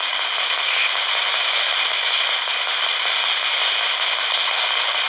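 RadioShack pocket AM radio sweeping the band as a ghost box: steady static hiss from its speaker, chopped by rapid crackling as it skips from station to station.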